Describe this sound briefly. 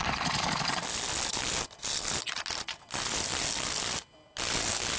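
Steel chisel paring and scraping walnut inlay wood, a dry rasping that is cut off and restarts many times in quick succession.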